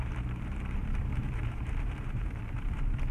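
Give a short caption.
Car driving on a rain-soaked road, heard from inside the cabin.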